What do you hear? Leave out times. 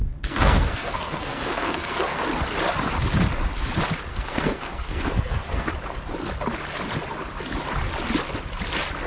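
Shallow seawater splashing and sloshing around someone wading, with wind noise on the microphone.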